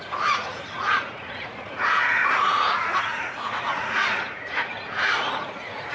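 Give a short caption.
Cormorant colony close up: adults and chicks calling at the nest.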